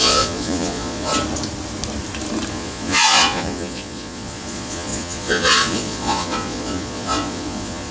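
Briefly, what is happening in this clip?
A metal spoon scraping and clinking against an aluminium karahi while fried chopped dried dates are scooped out of ghee.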